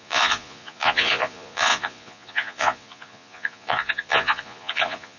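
Typing on a computer keyboard: irregular keystroke clicks, often a few in quick succession, separated by short pauses.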